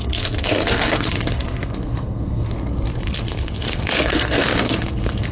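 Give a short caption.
Baseball card pack wrappers being torn open and crumpled by hand, one after another.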